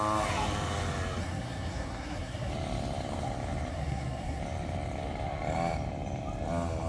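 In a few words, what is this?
motorcycle engine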